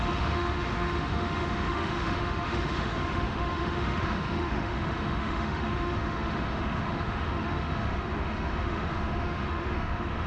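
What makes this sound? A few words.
drone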